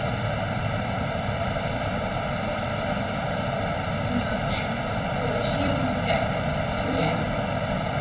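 Steady background hiss with a faint hum, from an open microphone with no one speaking, and a few faint, brief sounds around the middle.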